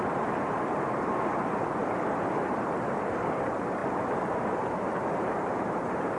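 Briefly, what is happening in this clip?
Large arena crowd applauding and cheering steadily.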